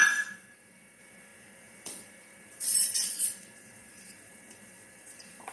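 A metal spoon clinks sharply once against a steel kadhai just after the start, with a short ring, then a softer clatter of kitchen utensils around the middle.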